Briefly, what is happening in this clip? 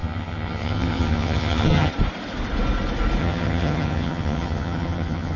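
DAF articulated lorry with a curtainsider trailer passing close by as it rounds a bend.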